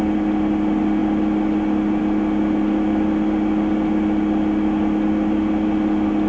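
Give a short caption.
Vehicle engine running steadily: an unchanging hum with two strong low tones that holds at the same pitch and level throughout.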